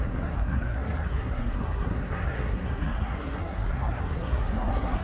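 Steady low rumble of wind across the microphone of a moving bicycle, mixed with outdoor road noise.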